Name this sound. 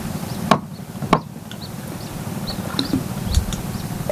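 boat knock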